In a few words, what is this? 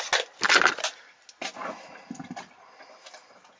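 pouring water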